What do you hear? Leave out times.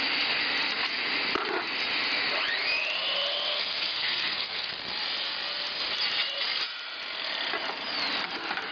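Downspout roll forming machine running, the metal strip grinding and rubbing through the forming rollers with a steady, dense mechanical noise.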